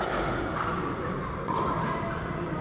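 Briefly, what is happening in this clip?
Pickleball rally: paddles striking the plastic ball, heard as about five sharp pops, with the ball's bounces on the court among them, echoing in a large hall.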